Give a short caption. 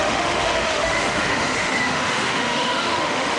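Santa Fe diesel locomotives approaching, their engine rumble growing steadily louder.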